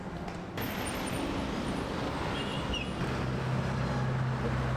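Street traffic noise from passing vehicles, with a vehicle engine running close by and droning steadily from about three seconds in.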